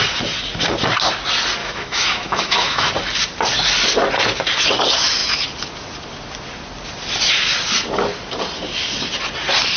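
Sheets of thin designer paper being handled and turned over, rustling and sliding against one another with short crackles, quieter for about a second around the middle.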